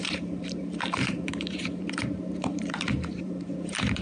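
Plastic bottles and containers clicking and knocking against each other as they are handled, in irregular taps, the loudest about a second in and near the end.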